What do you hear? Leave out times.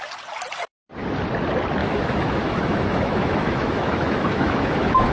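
Cut-together water sounds: steady rushing, flowing water with a crackly high hiss early on, broken by brief silent gaps.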